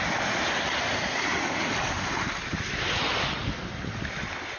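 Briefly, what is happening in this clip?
Surf washing on the beach, with wind buffeting the microphone.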